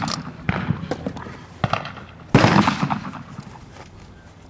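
Two loud shotgun shots, one at the start and one almost three seconds later, each dying away over about a second, with lighter sharp clicks between them.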